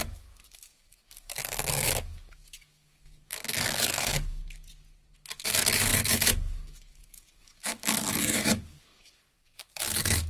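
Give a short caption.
Hook-and-loop (Velcro) cable ties being ripped off a table one after another.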